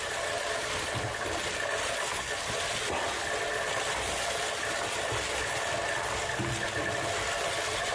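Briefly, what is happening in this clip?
Electric sheep shears running steadily while cutting fleece: a constant mechanical hum that holds its pitch, with a few faint knocks.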